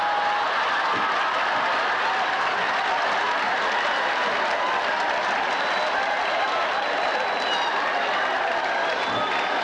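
Large audience applauding steadily in response to a comedian's punchline.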